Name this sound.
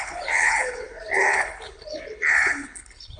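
bird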